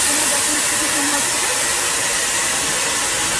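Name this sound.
steam locomotive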